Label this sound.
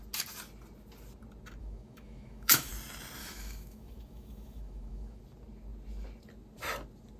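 match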